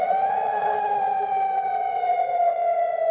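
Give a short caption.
Civil-defence tsunami warning siren wailing, sounded for a major earthquake: its pitch rises quickly.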